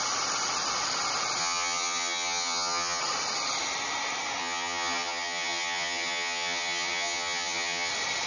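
Conair 1875 handheld hair dryer running steadily: a constant rush of air with a faint whine from its motor. It is blowing hot air at a rate-of-rise heat detector to heat it until it trips.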